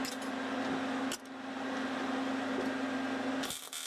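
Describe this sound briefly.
TIG welding arc buzzing steadily while silicon bronze filler is braze-welded onto a cast iron casting.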